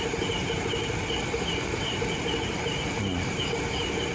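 Night chorus of crickets and other insects: a steady high trill with a chirp repeating about three times a second.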